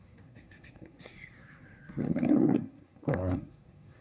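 Mostly quiet room tone with a man's soft voice saying "so" about two seconds in, followed by a second short spoken or breathy sound.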